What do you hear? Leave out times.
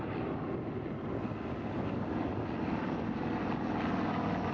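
Formation of vintage piston-engined propeller aircraft droning overhead.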